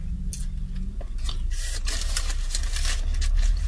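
Close-up chewing and crunching of crispy fried food. A run of crackly crunches starts about one and a half seconds in and lasts almost to the end.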